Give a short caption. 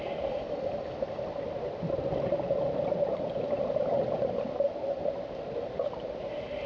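Muffled underwater sound, picked up through a camera housing: a steady dull hum with some gurgling.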